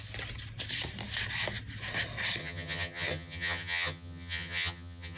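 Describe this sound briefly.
Magic: The Gathering trading cards slid and flicked against each other as a freshly opened booster pack is thumbed through by hand: faint rubbing and light card snaps.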